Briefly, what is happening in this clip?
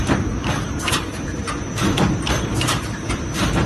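Automatic wire mesh welding machine running in production on 358 anti-climb fence mesh.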